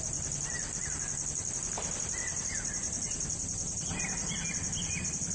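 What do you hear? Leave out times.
Outdoor ambience: a steady high-pitched insect trill with a fine, fast pulse, over which faint short bird chirps come and go, above a low steady background hum.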